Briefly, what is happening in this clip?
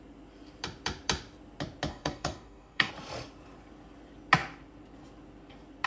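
A metal spoon knocking and scraping against a cooking pan as food is stirred: about a dozen sharp, irregular clicks and knocks.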